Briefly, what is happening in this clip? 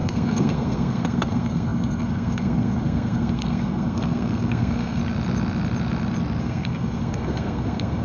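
A steady low mechanical hum, with scattered faint clicks as cats eat from small dishes.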